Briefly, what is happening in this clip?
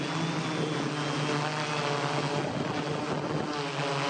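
Align M480L multicopter's electric motors and propellers buzzing in flight.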